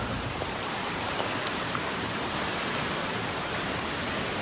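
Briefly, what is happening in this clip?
Steady rush of flowing river water, with a faint low engine hum underneath.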